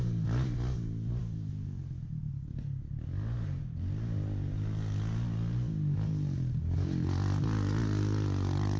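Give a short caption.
Kawasaki KLX 140L pit bike's single-cylinder four-stroke engine, heard from on the bike while it is ridden hard around a dirt track. The revs climb and fall again and again through the gears.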